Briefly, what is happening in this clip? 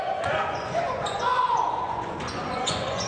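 Live basketball play in a large gym: a ball bouncing on the hardwood floor amid steady shouting and chatter from players and spectators, echoing in the hall.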